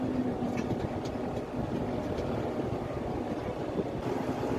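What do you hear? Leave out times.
New Holland tractor's diesel engine running steadily, heard from inside the cab.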